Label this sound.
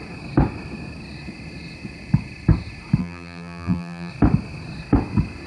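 fireworks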